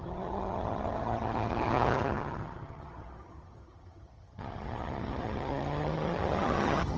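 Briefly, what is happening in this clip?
Audi TT RS's turbocharged 2.5-litre five-cylinder engine accelerating hard in several rising pulls.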